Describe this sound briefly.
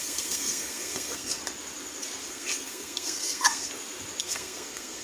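Metal ladle stirring chicken curry in a metal kadhai, scraping and clicking against the pan.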